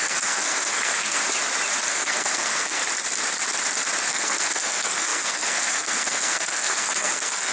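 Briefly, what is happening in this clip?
Heavy rain falling steadily on vegetation and muddy ground: a dense, even hiss dotted with the small ticks of individual drops.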